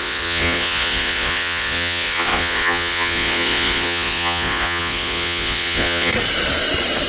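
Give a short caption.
Screwdriver prying at the bendable tabs that hold the brake line to the rear axle housing: scattered light metallic clicks and taps over a steady background hiss.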